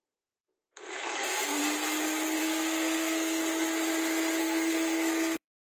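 Pensonic electric blender with a small dry-grinding jar, milling dried chillies to powder. The motor starts about half a second in, its whine rising briefly and settling to a steady pitch, then stops abruptly near the end.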